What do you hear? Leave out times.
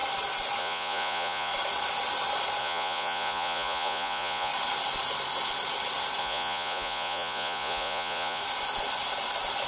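Small electric stone-cutting saw running as a rock is fed steadily into its wet blade, a continuous high-pitched grinding hiss with no break.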